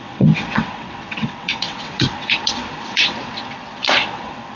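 Tarot cards being handled and shuffled: faint, irregular light clicks and taps, with a sharper one about four seconds in.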